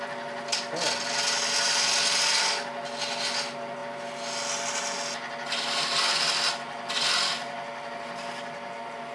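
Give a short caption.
Wood lathe running with a steady motor hum while a hand-held turning tool cuts the spinning wooden column. The cut is a loud hiss that comes and goes as the tool is pressed to the wood and lifted, in long passes and short quick touches while beads and coves are shaped.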